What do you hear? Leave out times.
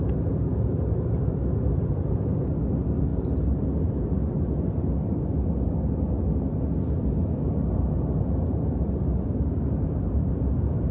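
Steady cabin noise of a Bombardier CRJ-900 airliner, the even low rush of airflow and its two rear-mounted GE CF34 turbofans heard from inside the passenger cabin. A few faint clicks sound over it.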